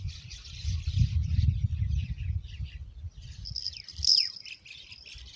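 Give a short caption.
Small birds chirping and twittering continuously.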